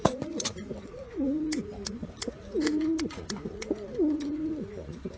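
Buchona pouter pigeons cooing: repeated low coos that rise and fall, several overlapping, with scattered sharp clicks.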